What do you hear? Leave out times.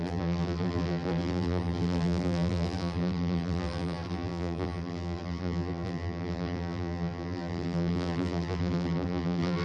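Cabin running noise of a HOT7000 series diesel multiple unit under way: engine drone and wheels on the rails, rising and falling slightly.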